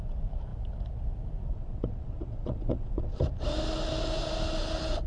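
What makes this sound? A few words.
cordless drill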